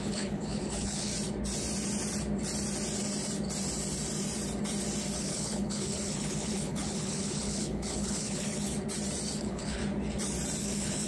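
Aerosol rattle can of paint hissing as a heavier second coat is sprayed on in passes, the hiss broken by short gaps about once a second.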